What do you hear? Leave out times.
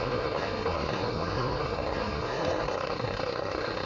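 Yamaha F1ZR's two-stroke single-cylinder engine running steadily as the moped cruises along the road, its note wavering only slightly, with wind rumble on the microphone underneath.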